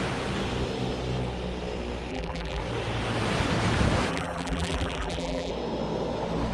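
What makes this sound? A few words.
seaplane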